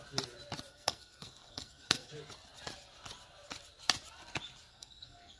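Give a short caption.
Hard plastic trading-card holders clicking and tapping against each other as a stack of cased cards is sorted by hand.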